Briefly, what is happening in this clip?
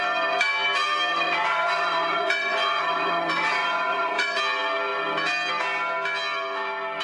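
Church bells ringing together.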